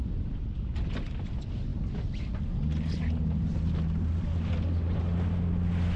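Wind buffeting the microphone and water splashing against a small boat's hull, with a steady low boat-engine hum coming in about three seconds in.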